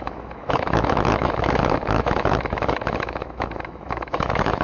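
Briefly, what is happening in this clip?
Wind rushing and rumbling over the microphone of a camera riding fast down a dirt trail, mixed with the noise of tyres rolling over the dirt and rattling.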